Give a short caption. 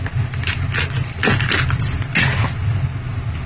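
Bubble wrap and a plastic pouch crinkling and rustling as they are handled, with scattered sharp crackles and taps, over a low steady hum.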